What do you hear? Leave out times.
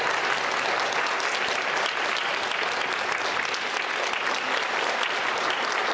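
Audience applauding in a concert hall.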